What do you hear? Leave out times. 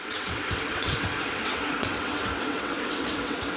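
Irregular small clicks and rubbing at the microphone from a Shetland sheepdog pressing its face against the phone.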